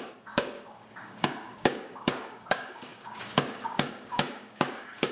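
Wooden spoon beating on the rubber cover over a pomegranate half turned face-down in a plastic deseeding bowl, knocking the seeds loose: a steady run of sharp knocks, about two a second.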